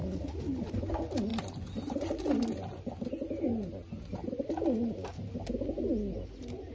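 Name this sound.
pigeon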